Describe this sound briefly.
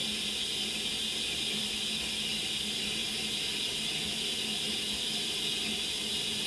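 Steady hiss over a low hum from a railway locomotive, level and unchanging.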